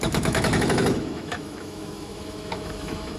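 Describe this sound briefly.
Hydraulic hammer on a Menzi Muck M545x walking excavator breaking concrete.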